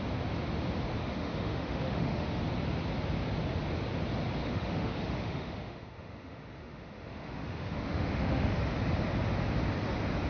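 A river swollen by flooding rushes as whitewater between the stone piers of a bridge, a steady rushing of churning water. It goes briefly quieter a little past halfway, then returns.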